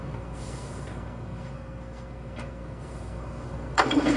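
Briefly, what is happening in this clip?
Metal lathe running while the tool takes a turning pass along a hard steel shank.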